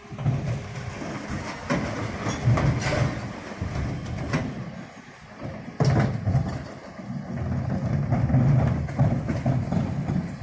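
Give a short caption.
Mercedes Econic refuse truck with a Faun Variopress body running at the kerb, its engine and hydraulic bin lifters working while bins of glass, cans and plastic are tipped into the hopper.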